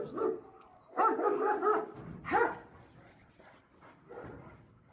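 Boxer dog barking and whining in several short bursts, the loudest between one and three seconds in.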